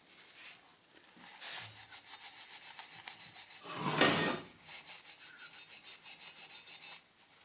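Paper towel wet with acetone scrubbed quickly back and forth on the cast-aluminium clutch release bearing guide spigot of a bell housing, about six strokes a second, with one louder rustle about four seconds in. The scrubbing stops about seven seconds in.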